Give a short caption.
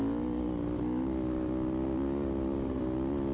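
Beta Xtrainer two-stroke dirt bike engine running hard on a trail ride, its pitch rising and falling over and over as the throttle is opened and rolled off.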